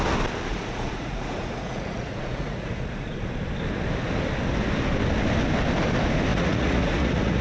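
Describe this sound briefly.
RC FloaterJet foam plane in flight, heard from its own onboard microphone.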